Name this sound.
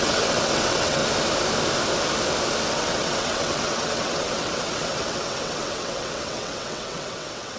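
CO2 jet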